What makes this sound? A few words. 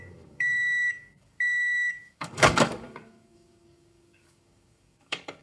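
microwave oven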